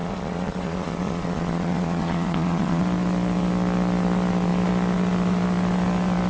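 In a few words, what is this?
hum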